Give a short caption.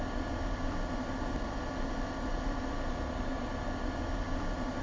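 Steady loud whirring hum of a laptop cooling fan running hard.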